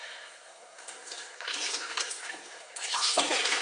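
Distilled water pouring from a plastic gallon jug, a faint splashing trickle.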